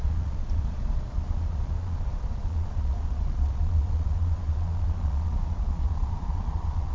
Berlin, Tempelhofer Feld - former shooting range, ambience
00:00 Berlin, Tempelhofer Feld